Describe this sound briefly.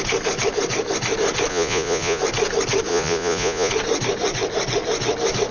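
A few light knocks.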